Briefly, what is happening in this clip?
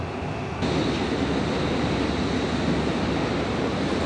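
SBB Ae 6/6 electric locomotive running light on the rails: a steady rumble of wheels and motors with a faint steady hum.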